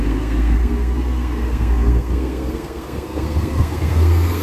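Low, continuous rumble of a motor vehicle engine, with a faint high whine that rises and falls near the end.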